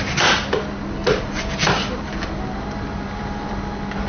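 Kitchen knife chopping a nectarine into small pieces on a plastic cutting board: about five sharp knife strikes in the first two seconds, then quieter, over a faint steady low hum.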